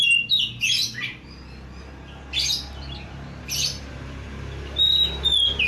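Caged oriental magpie-robin (kacer) singing loudly: a quick run of whistled, sliding notes at the start, two short scratchy notes in the middle, and another whistled run near the end.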